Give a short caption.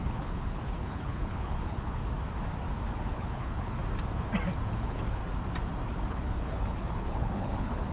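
Car engine idling and creeping at low speed: a steady low rumble with a few faint clicks.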